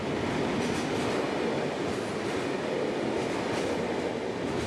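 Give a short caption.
Freight train of container and swap-body wagons rolling past on the nearest track: a steady rumble of wheels on rail with scattered clicks over the rail joints.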